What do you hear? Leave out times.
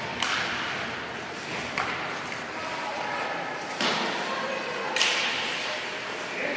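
Echoing ice-rink sounds of hockey practice: hockey sticks and pucks clacking and pucks banging off the boards in scattered sharp knocks with a ringing tail, under indistinct voices calling out across the arena.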